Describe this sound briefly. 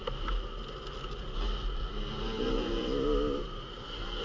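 Yamaha YZ250 two-stroke motocross bike's engine revving hard on and off the throttle, its pitch rising and falling.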